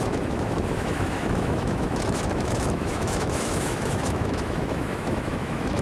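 Wind buffeting the microphone at the open window of a moving vehicle, over a steady rumble of road and traffic noise.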